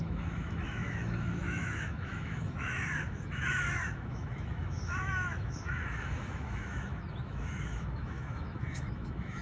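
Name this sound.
crow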